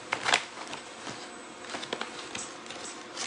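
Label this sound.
plastic packet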